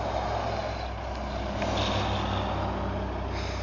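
Semi-truck's diesel engine running steadily as the rig pulls away, with a short hiss about two seconds in.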